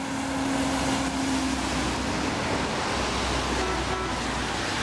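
Heavy dump truck driving past on a wet road, its steady engine drone fading out after about two and a half seconds, over a loud, steady rushing hiss.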